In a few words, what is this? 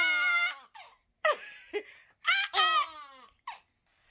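baby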